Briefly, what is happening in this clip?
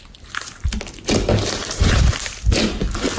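Fluffy slime being squeezed, stretched and folded by hand, giving dense runs of short, irregular clicks and pops.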